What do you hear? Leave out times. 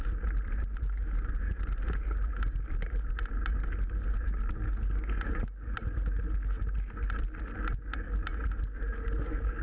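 Mountain bike ridden along a rough dirt track: a continuous loud rumble of wind and vibration, with constant rattling clicks from the bike going over the uneven ground.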